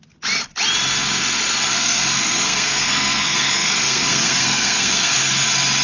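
Milwaukee M12 cordless drill with a step drill bit, drilling out the head of a rivet on a power-seat motor bracket. It gives a short burst about half a second in, then spins up with a rising whine and runs steadily under load.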